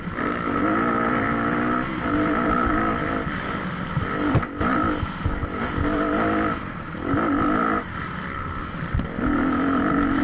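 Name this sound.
motorcycle engine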